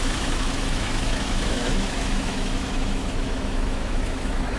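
Street traffic with engines idling, a steady low engine hum from a city bus and cars close by.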